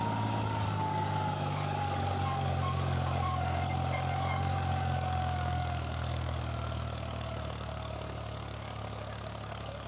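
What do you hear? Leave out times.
John Deere 5036 D tractor's three-cylinder diesel engine working under load, pulling a disc harrow through tilled soil.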